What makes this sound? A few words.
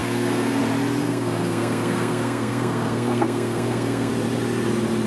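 off-road vehicle engine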